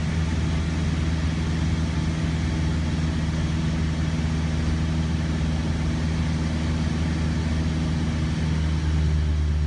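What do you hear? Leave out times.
Light aircraft's engine and propeller running steadily in flight, heard from inside the cockpit as a loud, even drone.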